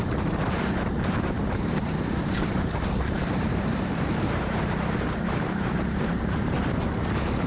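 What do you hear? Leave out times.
Go-kart engine running at racing speed, under a steady rush of wind and track noise.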